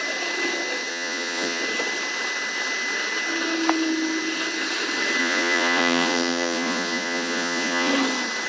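Bee vacuum running steadily, with a steady high whine, as its hose sucks bees out of an irrigation control box.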